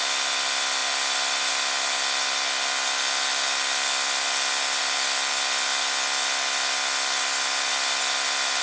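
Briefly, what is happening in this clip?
Glass bead blasting in a blast cabinet: a steady hiss of compressed air and media from the nozzle against the steel pistol slide.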